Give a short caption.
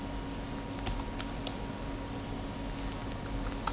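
Computer keyboard keys clicking as a search query is backspaced and retyped.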